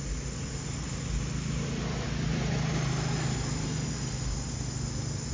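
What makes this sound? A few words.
vehicle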